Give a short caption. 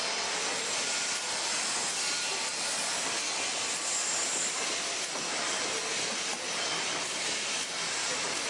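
Octans-126T thermal laminator running steadily, its rollers and sheet feeder carrying printed sheets through for OPP film lamination.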